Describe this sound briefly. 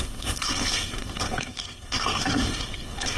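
A digging pick striking and scraping through stony, gravelly ground, a run of sharp clinks and scrapes.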